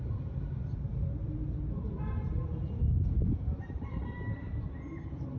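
A rooster crowing: a long held call that lifts at its end, over a steady low rumble of town traffic. A brief loud low thump comes about two and a half seconds in.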